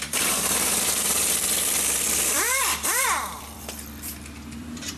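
Pneumatic impact wrench hammering on a bolt under the rear of a car for about three seconds, then two short bursts, each rising and falling in pitch as the air motor winds up and down.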